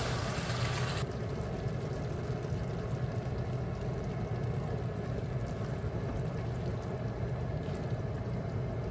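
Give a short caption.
Thickened sauce bubbling and sizzling in a carbon-steel wok over medium-high heat, with a spatula scraping and stirring through it, over a steady low hum.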